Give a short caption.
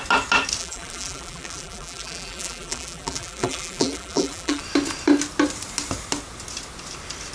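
A utensil scraping and knocking thick batter out of a stainless steel mixing bowl into a metal loaf pan.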